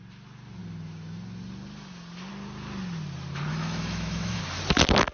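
Off-road SUV engine running under throttle as it approaches, its pitch rising and falling with the accelerator, then a loud, brief rush of splashing water about four and a half seconds in as the SUV ploughs through a muddy puddle.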